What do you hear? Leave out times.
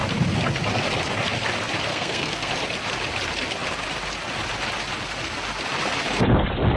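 Heavy hail and rain pelting down: a dense, steady hiss full of sharp ticks from hailstones striking the ground and nearby surfaces.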